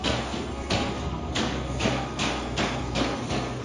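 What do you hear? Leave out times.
Air compressor running steadily for spray painting.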